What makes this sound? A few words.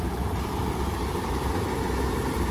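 combine harvester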